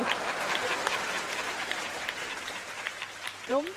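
Audience applause, a steady patter of many hands clapping that gradually dies away, until a woman starts speaking again near the end.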